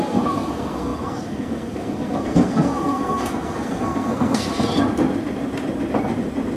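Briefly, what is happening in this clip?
Train running noise heard from inside a passenger car: a steady rumble of wheels on the rails with some rail-joint clatter.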